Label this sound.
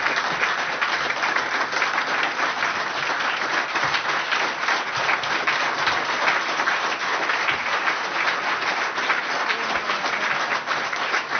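applause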